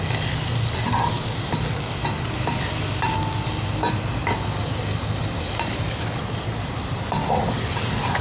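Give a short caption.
Hash browns with diced onion and bell pepper sizzling in bacon and sausage grease in a small cast iron Dutch oven, with a wooden spoon scraping and knocking against the iron as they are stirred.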